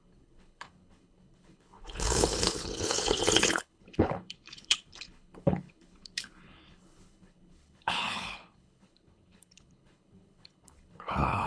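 Mouth sounds of a person eating spicy seafood stew broth from a spoon, picked up close: a long slurp about one and a half seconds in, then small wet mouth clicks, a shorter slurp about seven and a half seconds in, and a breathy vocal sound near the end.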